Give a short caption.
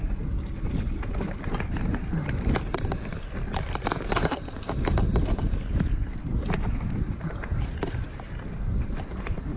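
Mountain bike rolling fast down a rough dirt singletrack: a steady rumble and rattle of the bike over bumpy ground with wind buffeting the microphone, and many small clicks and knocks. Several brief high-pitched squeals.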